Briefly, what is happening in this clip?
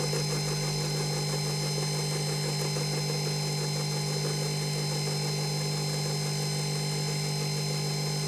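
Emco Unimat 3 milling machine running steadily while an end mill takes a light, slow cut across an aluminium casting.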